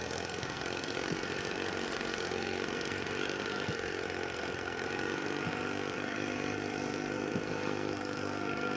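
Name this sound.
model airplane engine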